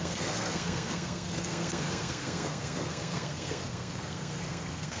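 Sea waves washing onto a sandy beach, a steady rushing noise, with a faint low steady hum underneath.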